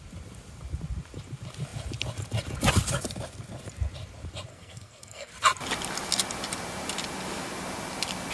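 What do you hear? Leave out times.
Scattered clicks and light rustling from a small tent being pitched on grass, over a steady outdoor hiss.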